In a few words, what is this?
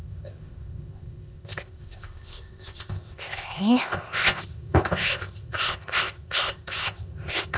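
paper rubbing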